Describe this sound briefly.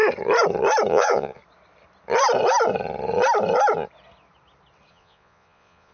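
Pit bull barking in two loud bouts of short, pitched barks, several barks in each.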